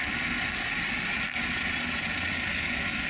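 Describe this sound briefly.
Diesel rail vehicle idling steadily.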